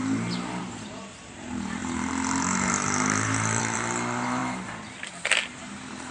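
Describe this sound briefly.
A motor vehicle's engine running nearby.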